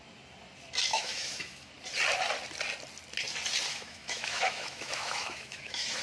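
A bare hand mixing raw chicken pieces with olive oil, spice powders, onion and tomato in a metal pot. A run of irregular wet mixing sounds begins about a second in.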